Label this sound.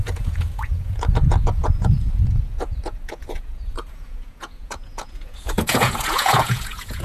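water splashing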